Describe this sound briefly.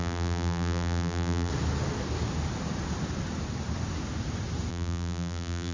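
Steady street traffic noise: a constant low rumble of car engines and tyres from passing road vehicles.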